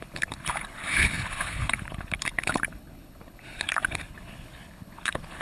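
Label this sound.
water splashing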